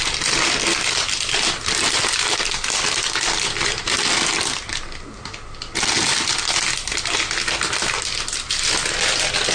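Thin clear plastic bag crinkling as it is handled and pulled off a laptop power adapter, with a quieter lull about four and a half seconds in before the crinkling starts again.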